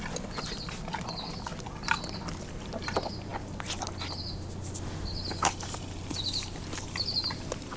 Befriending a horse at the blueberry farm, Hockley, Texas - Horse at Chmielewski’s Blueberry Farm
Horse drinks, swallows, licks the salt lick, investigates mics and is otherwise awesome. Cicadas, other bugs, numerous birds, airplane traffic
Church Audio CA-14 omnis on sunglasses, dangling (not prepared that day) > Tascam DR100 MK2
Hockley, TX, USA, 29 May, 02:59